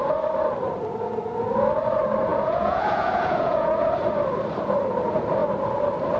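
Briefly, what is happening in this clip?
An eerie wailing tone under the opening titles, wavering and gliding up and down in pitch.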